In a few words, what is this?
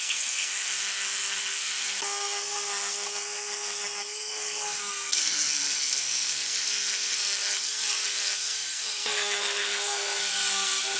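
die grinder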